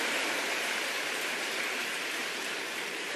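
Congregation applauding: dense, steady clapping that slowly dies down towards the end.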